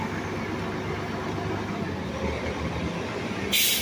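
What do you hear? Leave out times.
City bus idling at the curb with a steady engine hum, giving short sharp pneumatic air hisses several times.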